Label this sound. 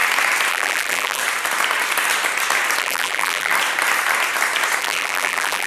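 audience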